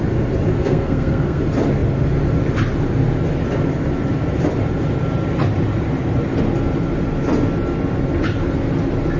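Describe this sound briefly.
Bakery dough-sheeting machine running steadily, its rollers and chain conveyor making a constant mechanical hum.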